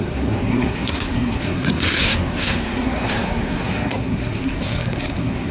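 Starlings at a hanging seed feeder: several short scratchy sounds, with a cluster about one and a half seconds in, over a steady low rumble.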